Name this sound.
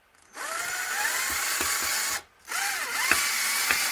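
cordless drill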